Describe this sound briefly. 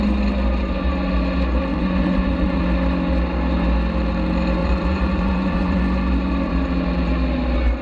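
Caterham Seven engine running hard at track speed, heard from the open cockpit with heavy low wind rumble. Its note eases slowly down.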